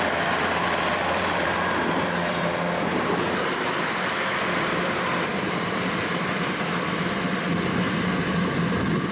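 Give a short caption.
Kubota DC105X rice combine harvester running under load as it cuts rice: a steady drone of the diesel engine and the cutting and threshing machinery. It grows fainter as the machine moves away.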